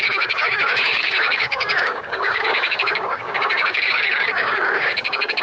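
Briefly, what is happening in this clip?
Frogs croaking.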